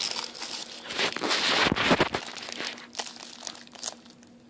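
Clear plastic wrapping crinkling and rustling as it is handled around a belt and its metal buckle, a dense crackle of small snaps, loudest about two seconds in and then dying down.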